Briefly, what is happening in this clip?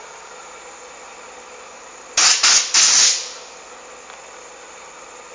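Bridgeport milling machine running an end mill through a keyway in a 1045 steel shaft.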